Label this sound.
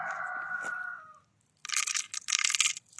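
seeds pouring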